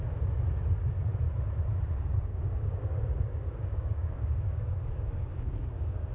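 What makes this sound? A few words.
jet airliner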